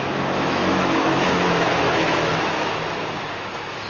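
A motor vehicle going by, its engine and road noise swelling about a second in and slowly fading away.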